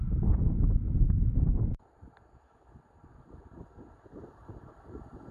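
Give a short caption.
An Intercity passenger train of coaches running past on an electrified line.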